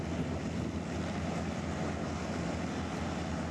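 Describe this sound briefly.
Passenger hovercraft with twin ducted propellers running at speed across the water: a loud, steady drone of engines and propellers with a low hum, under an even hiss.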